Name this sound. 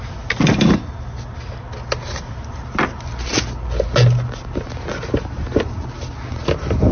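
cordless ratchet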